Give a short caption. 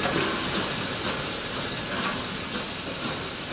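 South Australian Railways 620-class steam locomotive No. 621 moving slowly, hissing steam from its open cylinder drain cocks.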